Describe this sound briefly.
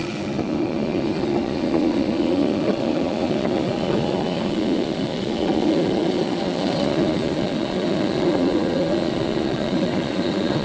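Wind rushing over the canopy and fuselage of an ASW 27 glider flying a fast low pass.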